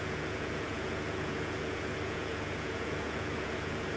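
Steady low hum with an even hiss of background noise, unchanging and with no distinct events.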